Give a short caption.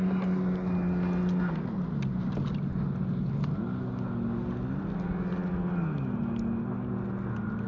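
Motorboat engine running steadily on the water.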